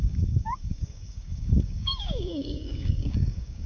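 A woman imitating a sika deer's call: a short rising squeak about half a second in, then a long call that slides down in pitch and settles into a held low note.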